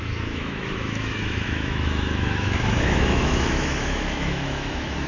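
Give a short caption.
Street traffic with motor scooters passing close by one after another, each engine swelling and fading away.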